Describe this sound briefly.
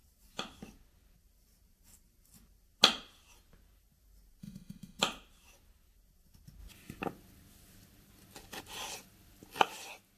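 Knife chopping on a cutting board.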